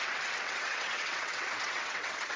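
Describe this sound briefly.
Audience applauding, loud and steady.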